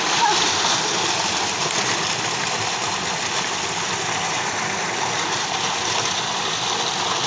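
Steady rush of water pouring from a tubewell's outlet pipe and splashing into a concrete tank.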